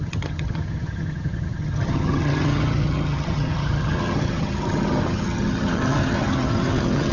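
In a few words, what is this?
ATV engine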